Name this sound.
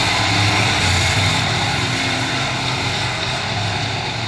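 race car engine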